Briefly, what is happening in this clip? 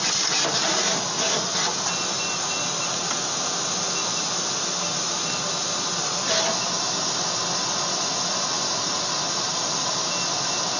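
Machinery running with a steady hiss. It starts quieter, with a few short beeps and sharp clicks.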